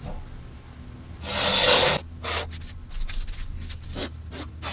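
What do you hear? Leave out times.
Rusty steel card-shuffler parts being handled on a wooden workbench.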